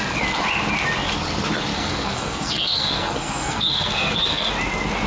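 Birds chirping a few short, high calls, one sliding down in pitch about three seconds in, over a steady low outdoor background hiss.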